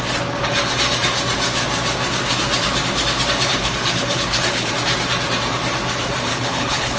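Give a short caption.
Steady droning hum and rush of a bagel bakery's wood-fired oven and overhead ventilation.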